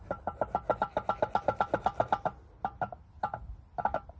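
Removed Mercedes ML500 (W164) rear differential clicking as its pinion flange is turned by hand: a rapid, even run of clicks, about eight a second, breaking into short bursts after about two and a half seconds. The clicking is a sign that something is wrong inside the differential.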